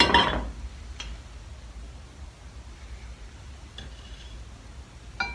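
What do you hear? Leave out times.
Herbal tea being poured from a glass saucepan through a small metal strainer into a mug: a faint trickle of liquid with clinks and knocks of glass and metal cookware.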